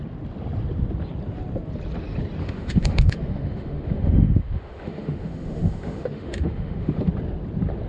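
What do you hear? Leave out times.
Wind rumbling on the microphone over water slapping against a small boat's hull on choppy water.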